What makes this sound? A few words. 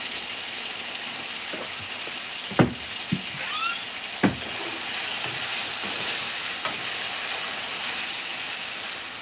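frying food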